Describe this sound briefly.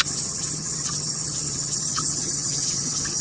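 Steady, high-pitched insect chorus, with scattered small clicks and taps.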